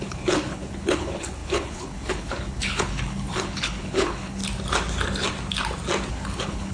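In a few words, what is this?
chewing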